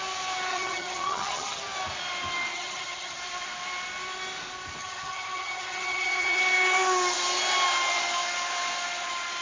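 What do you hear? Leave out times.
The brushless electric motor of an H-King Aquaholic V2 RC deep-vee racing boat whines steadily as the boat runs on the water, the pitch wavering a little as the throttle changes.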